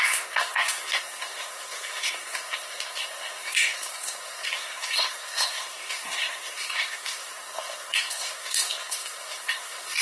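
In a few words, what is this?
oyster shells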